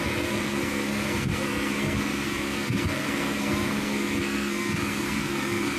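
A steady mechanical hum, with a few soft low thumps about one and a half seconds in and again about two and a half seconds in.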